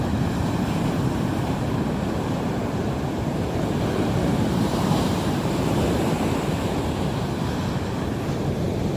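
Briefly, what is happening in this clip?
Sea waves breaking and washing onto the shore.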